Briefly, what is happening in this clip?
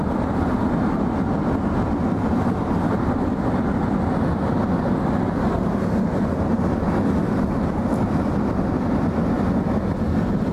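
Steady road and wind noise of a car driving at speed, heard from inside the cabin.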